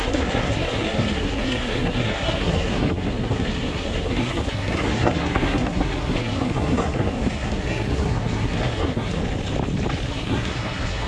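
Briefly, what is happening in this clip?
Wind buffeting the microphone of a hardtail mountain bike rider moving at speed, over a steady low rumble of knobby tyres and the bike rattling on a loose dirt trail.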